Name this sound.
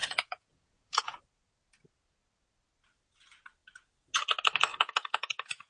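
keyboard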